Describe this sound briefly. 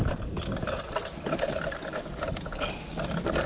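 Mountain bike rolling over a leaf-strewn dirt trail: tyre noise on leaves and dirt.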